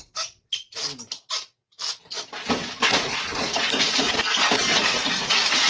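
A few short clatters, then from about two seconds in a loud continuous scraping and rattling as a cash register is wrenched off a shop counter, heard through a Ring security camera's microphone.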